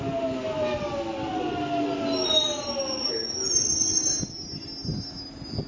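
Jubilee line 1996-stock Underground train slowing alongside the platform, its electric traction whine falling steadily in pitch. A high brake squeal joins about two and a half seconds in, and the sound drops to a steady lower hum about four and a half seconds in as the train comes to a stand.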